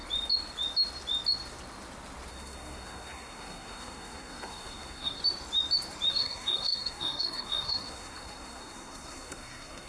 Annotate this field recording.
Early on the morning, it's raining a little bit, the day is awakening slowly and birds are singing.